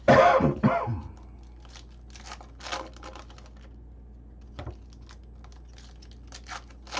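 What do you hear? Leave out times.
Foil wrapper of a 2020 Topps Gold Label baseball card pack torn open and the cards slid and flicked through by hand: a run of short crinkles and clicks.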